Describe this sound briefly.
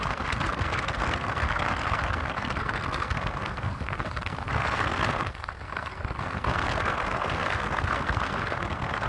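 Road and wind noise from a car driving at speed on a highway.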